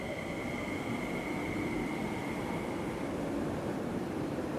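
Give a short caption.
MTR IKK-train electric multiple unit pulling out of the platform. A steady hum comes first.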